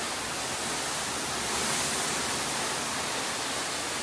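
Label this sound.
ocean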